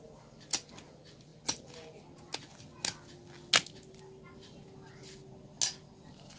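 A pointed metal tool pierces and cuts the tape around the end cap of a shipping tube, making about six sharp clicks and snaps spread over several seconds, over a faint steady hum.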